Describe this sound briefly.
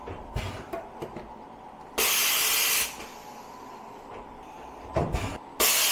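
Tormach 1500MX automatic tool changer at work.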